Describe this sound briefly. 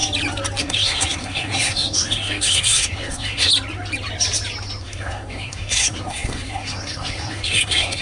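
Several budgerigars chattering continuously, a dense overlapping mix of quick chirps, warbles and squawks, louder in stretches. A steady low hum runs underneath.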